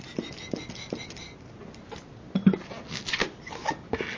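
A 160 latex modelling balloon being inflated with a hand pump and then handled: a thin steady whistle of air for the first second and a half, then scattered short squeaks, clicks and rubs of the latex under the fingers.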